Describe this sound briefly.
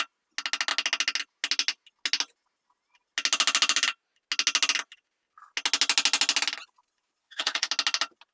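Wood carving chisel driven by a wooden block mallet into a carved wooden panel.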